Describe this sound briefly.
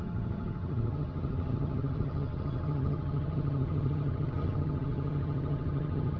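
Excavator diesel engine running steadily, heard from inside the cab while the machine holds a suspended concrete pier.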